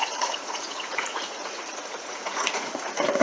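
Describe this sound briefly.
Glass coffee-maker carafe pulled from a drip coffee machine with a clatter, hot coffee poured from it into a ceramic mug.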